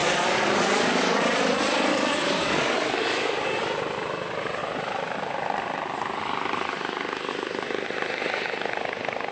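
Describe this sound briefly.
Airbus H135 (Eurocopter EC135) helicopter on approach to land, its rotor beat and the whine of its Fenestron ducted tail fan.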